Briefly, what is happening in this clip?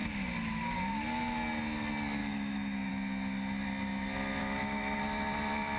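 Motorcycle engine heard onboard at speed on a race track.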